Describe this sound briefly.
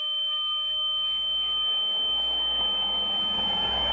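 Eerie soundtrack drone.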